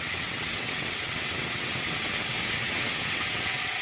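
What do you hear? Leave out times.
Granite block cutting saws running and cutting stone: a loud, steady hiss-like grinding noise.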